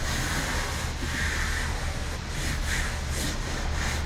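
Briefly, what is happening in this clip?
A hand rubbing and pressing carpet-style headliner fabric onto ceiling panels tacky with contact adhesive, making a run of soft brushing strokes.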